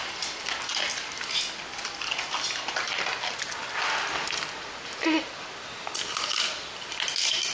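Small dog crunching pieces of dry kibble, with sharp clicks, likely its claws on the tile floor. A short falling-pitched call comes a little after five seconds.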